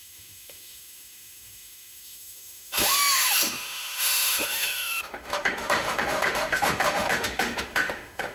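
Steel tubing clanking and scraping in a chop saw's vise as the nearly cut-through piece is worked loose by hand: a sudden loud metallic screech about three seconds in, then a run of rapid rattling clanks.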